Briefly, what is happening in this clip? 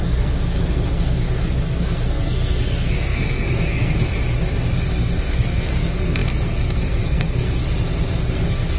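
Steady low rumble of a semi truck's idling diesel engine, heard inside the cab.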